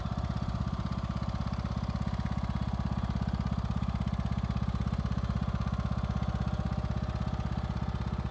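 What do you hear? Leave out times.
Troy-Bilt riding lawn mower's Kohler engine running steadily.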